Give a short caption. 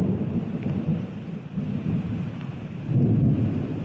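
Heavy rain pouring down hard.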